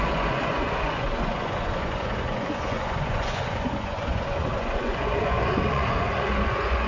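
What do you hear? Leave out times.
Diesel engine of a Caterpillar 966D wheel loader running under load while it lifts and dumps a bucket of sand.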